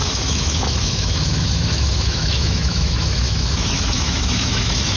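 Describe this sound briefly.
Water spraying from a garden hose, a steady rush of water.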